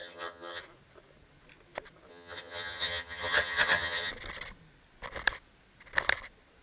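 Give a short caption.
Sharp knocks and clicks picked up through an underwater camera housing on a jigged bucktail rig.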